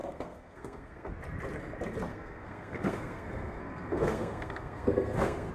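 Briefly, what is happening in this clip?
Steady low rumble of traffic crossing the bridge overhead, with scattered short knocks and rustles from fish and line being handled in the boat.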